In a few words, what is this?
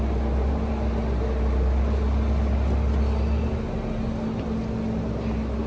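machine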